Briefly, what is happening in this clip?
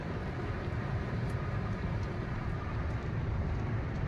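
Steady road and engine noise heard from inside a car cruising at motorway speed: an even, low rumble with tyre roar. Light high clicks from inside the cabin sound now and then.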